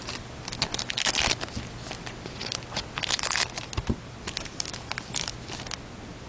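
Hockey card pack wrapper being torn open and crinkled, in two louder bursts about a second and a half and three seconds in, with lighter crackles of cards being handled in between.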